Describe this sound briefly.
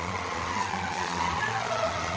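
Several stunt cars' engines revving in the arena, with tyres skidding and squealing as the cars drift.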